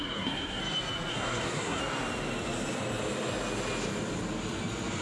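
Twin-engine jet airliner climbing out after takeoff: loud, steady jet engine noise with a high whine that slowly falls in pitch as the plane moves away.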